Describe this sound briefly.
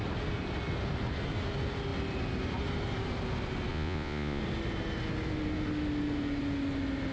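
A superbike's inline-four engine accelerating hard under full throttle, its note climbing through several upshifts. It holds at high revs near top speed against heavy wind rush.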